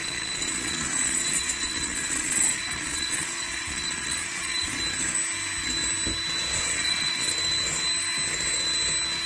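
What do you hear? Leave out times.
Electric hand mixer running steadily at a constant speed, with its twin beaters whisking a runny batter in a glass bowl, giving a steady motor whine with a high ringing tone.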